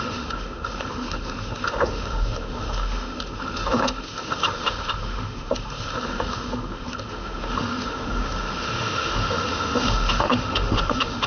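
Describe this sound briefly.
Double-bladed paddle strokes splashing water beside a sit-on-top kayak, with scattered knocks and thumps from the paddle and hull.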